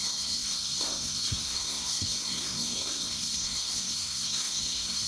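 Soft, faint taps and pats of sticky wheat-and-jaggery dough being rolled into balls between oiled hands and set on a plate, over a steady high hiss.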